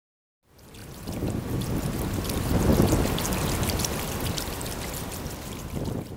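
Water splashing and trickling from a kayak paddle's blades as it is stroked through the water, with fine dripping ticks. It fades in about half a second in, swells midway and cuts off abruptly near the end.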